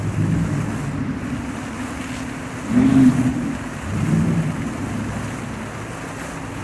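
Fountain jets splashing into a basin: a steady wash of falling water with a low hum underneath that swells and fades a few times, loudest about three seconds in, as more jets rise.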